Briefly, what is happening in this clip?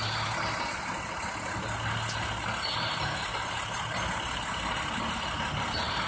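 Diesel engine of a rear-loading garbage truck idling steadily while the truck stands parked.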